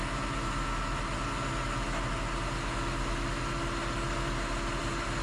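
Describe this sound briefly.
CAT C9.3 diesel engine in a 140M motor grader idling steadily, heard from inside the cab, running after its fuel injection pump was replaced.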